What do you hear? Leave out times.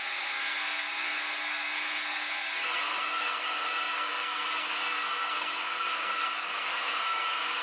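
Metal lathe turning down a steel axle, the cutting tool grinding along the spinning shaft with a steady whine.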